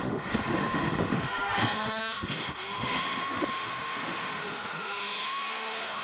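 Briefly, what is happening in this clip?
Small two-stroke petrol engine of a radio-controlled baja buggy revving up and down again and again as it is driven hard, its pitch climbing on the throttle and dropping when it eases off.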